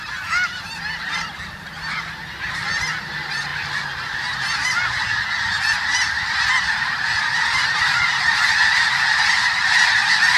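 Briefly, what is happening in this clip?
A large flock of snow geese honking all together in a dense, unbroken clamour.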